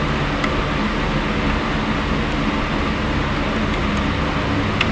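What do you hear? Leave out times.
Steady hum and hiss of a running electric fan, with a few faint clicks as a plastic model truck is handled on a turntable.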